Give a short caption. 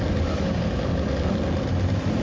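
Motorcycle engines running on the race circuit, a loud steady drone with a faint wavering whine over a dense rumble.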